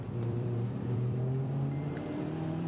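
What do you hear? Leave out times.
Car engine accelerating hard at full throttle, its pitch climbing through the gears.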